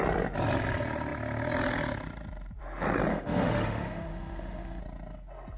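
Tiger snarling and roaring in rough bursts: a long one in the first two seconds, another about three seconds in, and a weaker one near the end.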